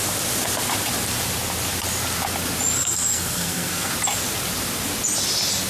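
Scattered light crackles and twig snaps in dry forest leaf litter, like something walking through the leaves, with a few high, thin bird chirps that come in a quick repeating series near the end.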